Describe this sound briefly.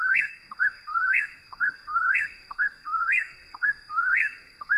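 Eastern whip-poor-will singing: its whistled "whip-poor-will" phrase repeated over and over in a steady, unbroken rhythm.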